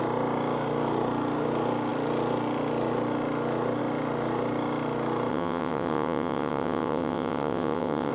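Automotive AC refrigerant recovery machine running steadily in purge mode, its compressor pushing the last refrigerant out of the machine into the recovery tank.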